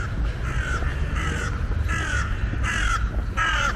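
A crow cawing repeatedly: about five calls, a little under a second apart.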